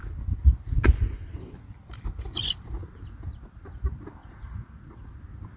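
Dry sticks being handled and laid over a fire pit, with a sharp snap about a second in. A chicken clucks in the background.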